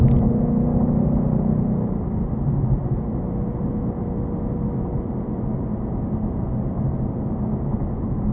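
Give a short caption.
Ford Mustang GT's V8 engine running under way with road noise, its note rising a few times as it accelerates.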